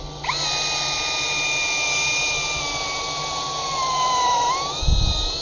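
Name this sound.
cordless drill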